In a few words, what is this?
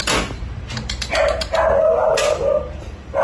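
dog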